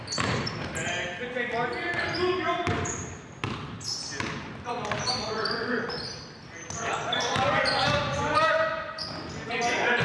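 Basketball game on a hardwood gym floor: the ball bouncing repeatedly, with players' indistinct shouts and calls. It all echoes in a large hall.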